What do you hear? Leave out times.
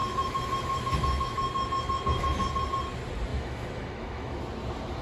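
Train door-closing warning tone.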